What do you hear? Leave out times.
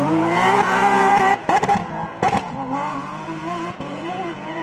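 Rally car engines at full throttle, climbing in pitch through upshifts and dropping back as the cars pass, in a run of short cuts; the first is a Porsche 911 GT3's flat-six.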